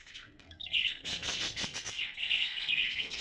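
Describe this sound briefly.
A flock of budgerigars chattering and chirping without a break, many high calls overlapping, growing denser in a few louder stretches.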